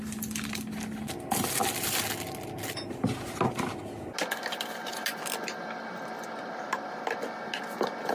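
Kitchen items being handled during food preparation: scattered clicks, knocks and light clinks, the sharpest about one and a half and three and a half seconds in.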